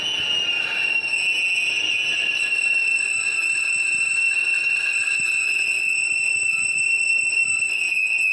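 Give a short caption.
Lathe cutting tool squealing against a large metal disc being turned.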